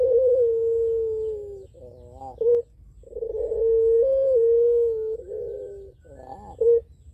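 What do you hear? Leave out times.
Puter pelung, a domestic ringneck dove kept in Indonesia for its long coo, cooing in a steady rhythm.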